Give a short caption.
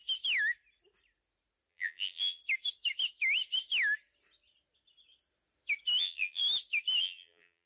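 A man whistling bird-call imitations through his fingers.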